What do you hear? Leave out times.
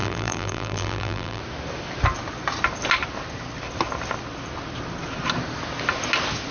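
Cat playing with a dangled toy.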